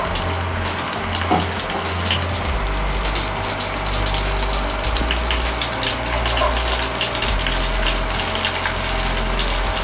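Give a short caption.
Chopped onion and ginger sizzling in hot oil in a pan: a steady crackling hiss.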